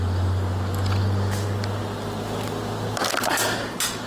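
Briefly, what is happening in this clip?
Screwdriver and hand clicks and knocks at a dirt bike's battery and terminals.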